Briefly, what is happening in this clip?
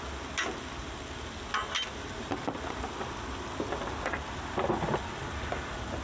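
Sliced sweet potatoes sizzling gently on a hot Blackstone flat-top griddle, with scattered short taps and clicks as more slices are set down on it.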